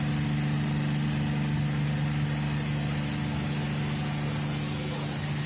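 High-pressure triplex plunger pump driven by an electric motor, running steadily: an even hum with a constant hiss over it.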